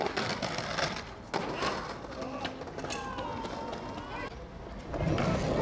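Skateboard on concrete: two sharp board clacks, one at the start and another about a second and a half later, over the rumble of urethane wheels rolling on pavement, which swells again near the end.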